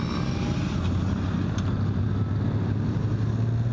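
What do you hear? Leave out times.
Honda Valkyrie F6C's flat-six engine running on the move as heard from the rider's seat, with wind noise, its note stepping up and down with throttle and gear changes, among a group of other motorcycles. A siren wails in the background at times.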